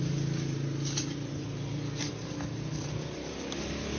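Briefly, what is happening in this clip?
Hands rustling and crinkling plastic wrap and cardboard packaging while unwrapping a glass cup.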